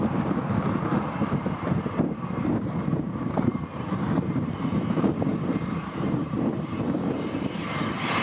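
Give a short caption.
Twin-engine jet airliner on landing approach passing close by.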